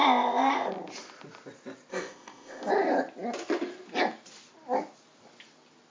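Nine-week-old West Highland white terrier puppy barking and growling: a drawn-out, wavering growl-bark about a second and a half long, then a few short yaps between about two and a half and five seconds in.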